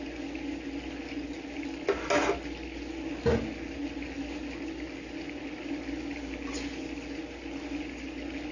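A metal ladle clinking against a metal baking pan a few times as pan juices are spooned onto a plate and the ladle is set back in the pan, over a steady low hum.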